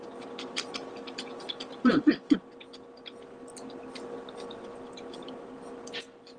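Close chewing of crisp blanched celery and bean curd sticks: a run of small crunchy clicks throughout, with a brief vocal sound about two seconds in. A faint steady hum runs underneath.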